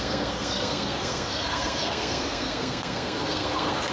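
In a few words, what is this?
bird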